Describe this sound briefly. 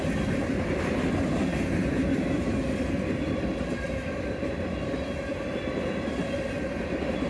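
Westbound freight train of empty grain cars rolling past: steady wheel-on-rail rumble and clatter with a steady ringing tone.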